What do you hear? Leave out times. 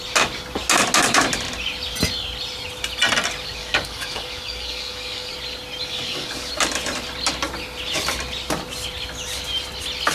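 Split bamboo strips clattering and knocking against a bamboo frame as they are woven into a coop wall.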